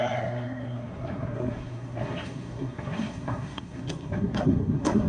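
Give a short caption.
Hotel passenger elevator in use: its doors slide open and shut and the car runs.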